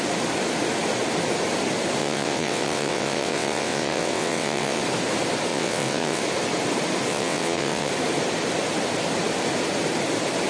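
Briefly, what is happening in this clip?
Shallow mountain river rushing over rocks and small rapids: a steady, unbroken water noise.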